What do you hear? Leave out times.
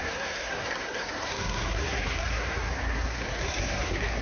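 Vintage tractors driving past one after another, their diesel engines running with a steady low rumble that swells and fades as each one goes by.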